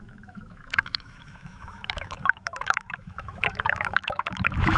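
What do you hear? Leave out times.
Scuba diver breathing through a regulator underwater.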